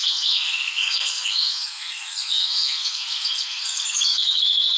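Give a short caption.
Songbirds singing in phrases of rapid high trills and chirps, with quieter gaps between phrases.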